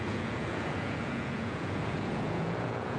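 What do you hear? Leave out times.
Steady road traffic noise from cars, vans and motorcycles, a continuous mix of engines running with a low hum underneath.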